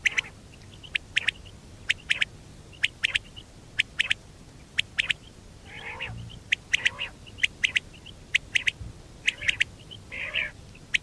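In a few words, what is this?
quail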